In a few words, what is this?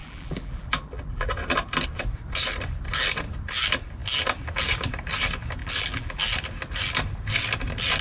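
ratchet wrench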